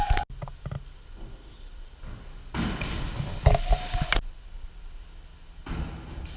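Divers splashing into a pool, with shouts from teammates on the deck, in three short bursts that each cut off abruptly: one ending just after the start, one around three to four seconds in, and one building near the end.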